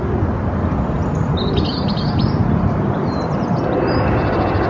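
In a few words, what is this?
traffic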